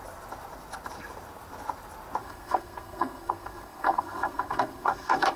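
Small clicks and taps of a screw cap inside a combi boiler being turned off by a gloved hand. They come sparsely at first, then quicker and louder in the last two seconds, over a steady low hum.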